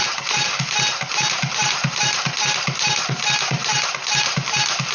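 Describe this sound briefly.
Hand air pump worked in fast, even strokes, each with a rush of air, pumping up the pressure bottle of a toy air-engine car. A few clicks and a short rustle come first.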